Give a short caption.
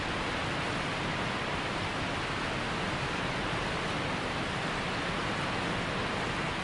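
A waterfall pouring down a rock face.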